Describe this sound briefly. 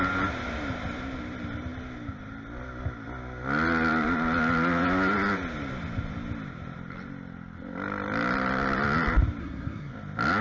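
Dirt bike engine ridden hard, picked up by the rider's helmet camera.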